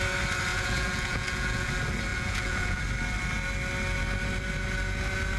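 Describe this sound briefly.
Honda CR125 two-stroke shifter kart engine heard onboard, revving up through the gears.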